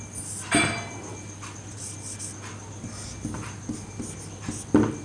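Marker pen writing on a whiteboard, faint short scratching strokes as a circuit symbol is drawn, one a little louder just under a second in.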